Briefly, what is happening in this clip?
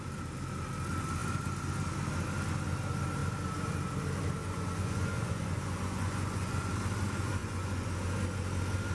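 1970 Oldsmobile Cutlass Supreme's rebuilt Rocket 350 V8 starting: a sharp click.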